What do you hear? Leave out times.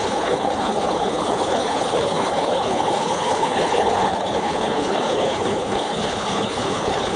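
CTA Red Line subway train pulling into an underground station: loud steady rolling and brake noise.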